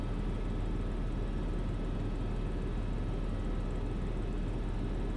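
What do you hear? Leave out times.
Helicopter running steadily: a loud, unchanging drone with a few faint, thin high whines over it.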